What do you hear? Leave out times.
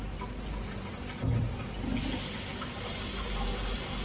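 A dull thump.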